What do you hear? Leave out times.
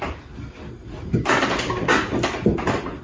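Wooden rolling pin rolling out a thin sheet of fresh egg pasta dough on a wooden table: a run of irregular knocks and rolling strokes as the pin is pushed and pulled and the sheet is handled.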